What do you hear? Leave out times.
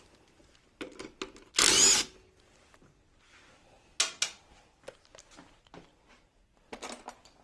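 Cordless power driver run in about a dozen short bursts, loosening and spinning out the bolts of a scooter's front disc brake caliper, with smaller knocks between the bursts.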